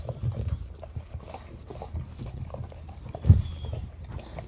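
English bulldog licking a person's face and neck up close: a run of short, wet smacking licks over snuffling breaths, with one louder low sound about three and a half seconds in.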